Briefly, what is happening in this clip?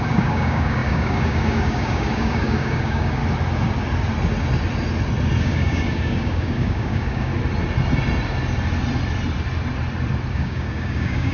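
Passenger train of intercity coaches hauled by a DSB Siemens Vectron electric locomotive passing close by. The wheels and bogies make a steady, loud rolling rumble on the rails as the coaches go past.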